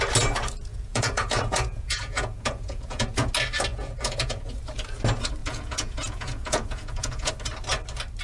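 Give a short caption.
Small electric screwdriver working case screws, with sharp clicks and knocks from the steel computer case and its parts being handled.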